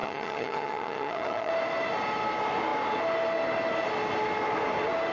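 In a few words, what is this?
level crossing alarm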